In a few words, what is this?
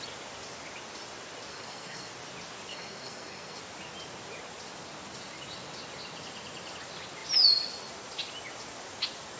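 birds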